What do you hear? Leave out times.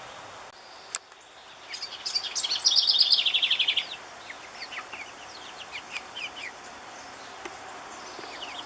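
Birds chirping.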